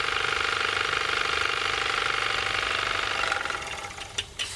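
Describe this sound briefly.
Mamod SE2a toy steam engine running fast, its oscillating cylinder and flywheel making a steady rapid whirring chuff.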